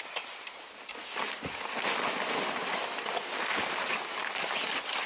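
Scattered knocks, clicks and rustling as a telescoping aluminium ladder is set against a folding rooftop tent and climbed, and the tent's fabric is handled.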